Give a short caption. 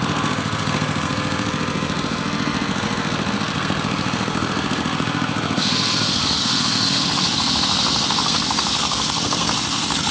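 Engine of a homemade circular sawmill running steadily.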